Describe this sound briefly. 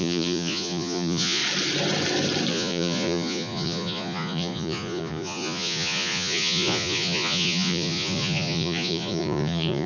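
Boiled elephant foot yam (ool) pieces sizzling as they shallow-fry in hot mustard oil in a kadhai. The sizzle swells and eases in stretches, with a few light scrapes of a metal spatula turning the pieces.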